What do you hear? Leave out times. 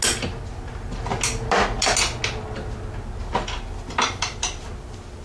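Hand wrench clicking and clinking on the bolts and nuts of a steel ATV foot peg extender as they are tightened.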